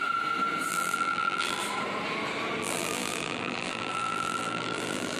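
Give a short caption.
New York City subway train pulling out of the station and running away down the tunnel.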